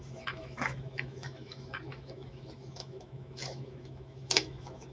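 Baseball trading cards and card packs being handled with gloved hands: faint, scattered rustles and light clicks, with one sharper click about four and a half seconds in.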